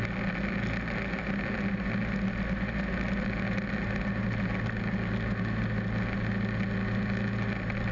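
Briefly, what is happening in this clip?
John Deere D140 lawn tractor running steadily with its snowblower attachment throwing snow: a constant engine drone with a strong low hum and the rush of snow through the chute.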